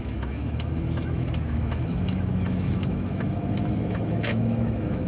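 A car driving, heard from inside the cabin: a steady low engine and road hum, with many light clicks scattered through it.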